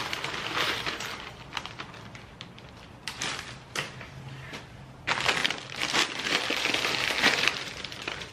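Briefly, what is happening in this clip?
Popcorn being poured out of crinkly plastic snack bags into a glass bowl, with the kernels hitting the glass and each other and the bags rustling.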